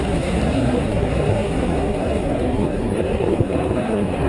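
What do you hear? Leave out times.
Heavy wind buffeting on a microphone mounted outside a Ferrari F12berlinetta at track speed, a steady loud rush that masks most of the car. The V12 engine comes through only faintly.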